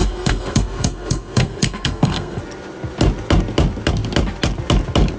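Steady hammering, about four blows a second, with a pause of about a second near the middle.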